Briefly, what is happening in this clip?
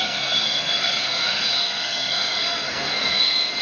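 Jet airliner's turbofan engines running as it taxis: a steady high whine over a broad rush of noise.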